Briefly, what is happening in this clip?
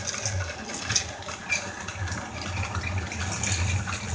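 Battery-powered Plarail toy train running on plastic track, its small motor whirring steadily as the wagons rattle along.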